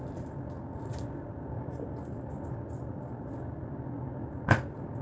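Floam slime, glue slime packed with foam balls, being kneaded and pulled by hand: faint squishing and crackling, with one sharp click about four and a half seconds in.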